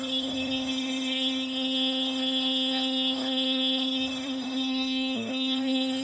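A steady, unbroken buzzing drone with a low fundamental and many overtones, with faint voices of people beneath it.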